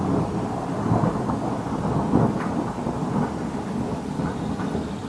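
Rolling thunder: a long, low, irregular rumble that swells in and keeps going.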